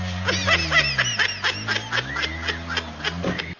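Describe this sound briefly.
People laughing and snickering in quick, repeated short bursts.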